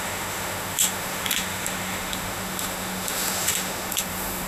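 A marker writing on a whiteboard: a few short, faint clicks and scratches as it touches and lifts from the board, over a steady low hum.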